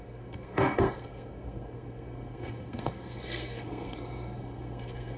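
Trading cards being handled on a table: two sharp taps close together about a second in, then faint rustling, over a low steady hum.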